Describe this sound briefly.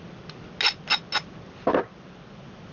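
Runs of sharp metallic clicks, several in quick succession in each run, like a ratcheting mechanism being worked.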